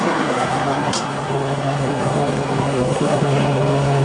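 Drill press running with a steady hum, and one sharp metallic clink about a second in.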